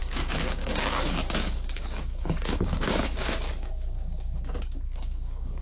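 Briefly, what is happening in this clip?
Clear plastic wrapping crinkling and tearing as it is pulled off a cardboard collectible box, with a few sharp clicks of the box being handled.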